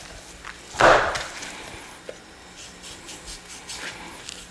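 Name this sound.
cutting board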